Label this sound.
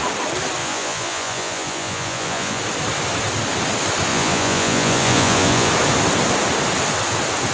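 waves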